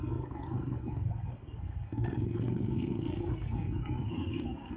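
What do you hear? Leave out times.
Road traffic crossing a railway level crossing close by: truck engines running as a line of trucks, a tanker truck and motorbikes pulls across.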